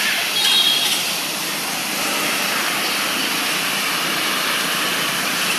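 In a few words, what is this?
ambient noise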